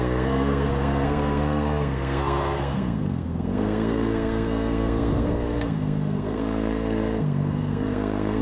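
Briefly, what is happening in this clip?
Dirt bike engine under way on a trail, its pitch climbing under throttle.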